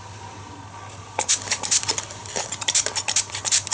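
Hand-pump spray bottle misting water onto tissue paper stretched over a frame, in a quick, irregular run of short, crisp spritzes starting about one and a half seconds in. The wetting pre-shrinks the tissue so that it dries taut and wrinkle-free.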